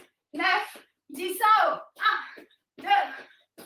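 A voice in short bursts, a little more than one a second, with silence between each.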